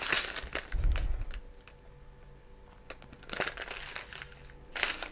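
Small clear plastic bags of resin diamond-painting drills crinkling as they are handled, in about four short bursts, with a low bump about half a second in.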